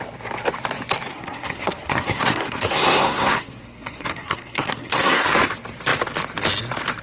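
A cardboard box being handled and torn open, with two longer ripping tears about two and a half and four and a half seconds in, amid many small clicks and knocks of the packaging and the toys inside.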